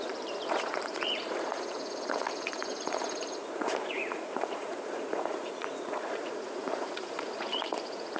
Walking on the road to a trailhead with a few other people. Recorded on Zoom H4 with binaural mics attached to my sunglasses.